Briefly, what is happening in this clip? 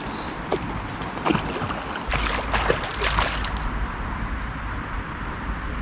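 River water rushing steadily.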